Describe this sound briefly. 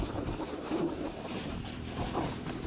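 Rushing wind on the microphone and a snow kneeboard hissing and scraping over packed snow as it is towed. Behind this, the 150cc engine of the Polaris Hammerhead GTS 150 go-kart pulling it runs steadily ahead.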